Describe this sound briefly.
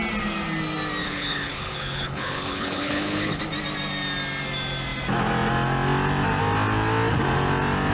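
A prototype race car's engine heard from onboard at speed.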